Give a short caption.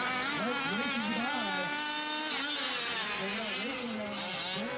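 Several 1/5-scale RC off-road race trucks' small gas engines revving up and down together, their pitches rising and falling across each other.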